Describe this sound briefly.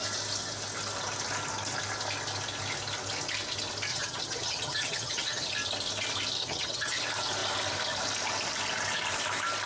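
Masala-coated fish deep-frying in hot oil.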